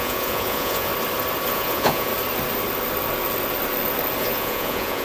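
Tap water running steadily into a kitchen sink while dishes are washed, with one sharp clink of a dish about two seconds in.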